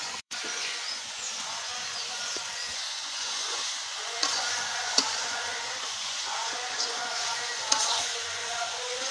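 A beef curry sizzling in a metal wok over a wood fire, stirred with a metal spatula that clicks and scrapes against the pan now and then.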